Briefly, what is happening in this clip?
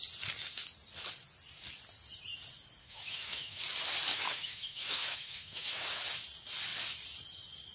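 Steady high-pitched drone of insects in tropical forest.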